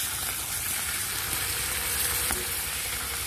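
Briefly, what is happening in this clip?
Pomfret fish frying in hot oil in a kadai, sizzling steadily.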